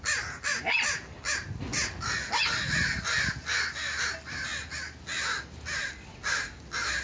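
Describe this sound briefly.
A group of crows cawing over and over, many calls overlapping without a break: alarm calls raised over a downed crow.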